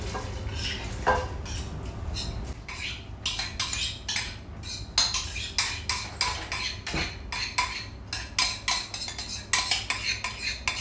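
A metal spoon scraping and knocking against a steel bowl, scooping wet wheat out into a pressure cooker. It comes in quick, short strokes, several a second, from about two and a half seconds in until just before the end.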